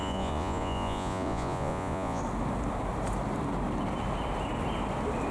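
Young wild boars grunting as they root and rest in sand, with faint, short, high bird chirps over a steady outdoor background hiss.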